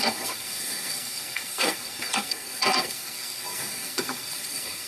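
An adjustable wrench turning a large ACME tap by hand as it cuts a thread in cast iron: about half a dozen sharp clicks and ticks at uneven intervals, the loudest near the middle, as the wrench is worked and shifted on the tap.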